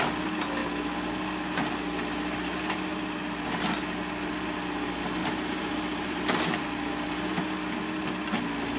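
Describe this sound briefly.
Caterpillar backhoe loader's diesel engine running steadily while the backhoe digs.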